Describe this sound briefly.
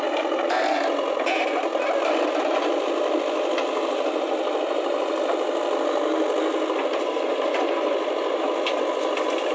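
JCB backhoe loader's diesel engine running steadily at work, with a tractor engine idling alongside.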